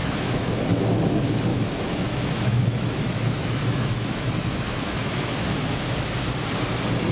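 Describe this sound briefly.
Steady rain during a thunderstorm, with low thunder rumbling that swells and fades underneath.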